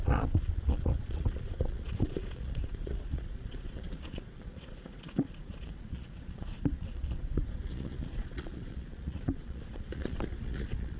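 Pickup truck crawling down a rocky dirt trail: a low steady rumble with scattered sharp clicks and knocks from loose rocks crunching and popping under its tyres.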